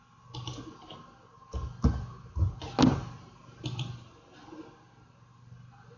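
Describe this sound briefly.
Scattered clicks and keystrokes from a computer mouse and keyboard, irregularly spaced.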